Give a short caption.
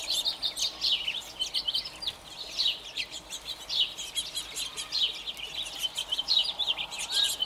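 A flock of birds chirping continuously, many short high chirps overlapping without a break.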